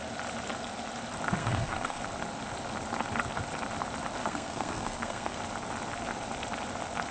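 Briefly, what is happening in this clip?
Apple and red date tea boiling in a clay pot: a steady bubbling.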